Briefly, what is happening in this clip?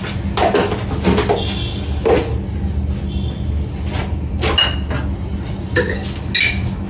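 Kitchen utensils clinking.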